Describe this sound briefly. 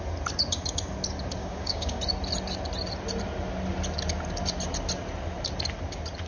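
Mice squeaking and scratching: a rapid run of short, high squeaks and scratches over a low steady hum.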